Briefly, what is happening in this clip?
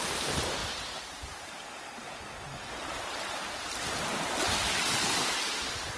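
Small sea waves washing on the shore, with wind rumbling on the microphone.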